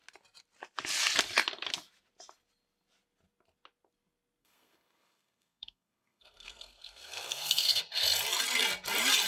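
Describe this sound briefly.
Hacksaw cutting a brass bar clamped in a vise, in a run of quick back-and-forth strokes.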